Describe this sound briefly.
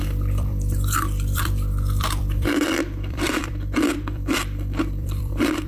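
Freezer frost being bitten and chewed close to the microphone.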